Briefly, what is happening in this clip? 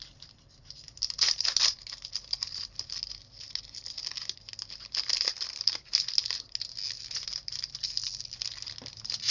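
A foil trading-card pack wrapper being torn open and crinkled by hand, with scattered sharp crackles.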